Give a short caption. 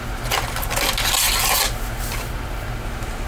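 Foil trading-card pack wrappers being torn open and crinkled by hand.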